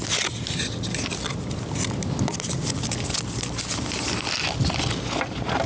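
Clear plastic packaging of a packet of pre-tied hooklengths crinkling and crackling as it is handled and opened, a run of irregular small crackles.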